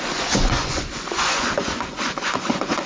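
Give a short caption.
A screw being driven by hand into the plastic side cap of a MotorGuide trolling motor head.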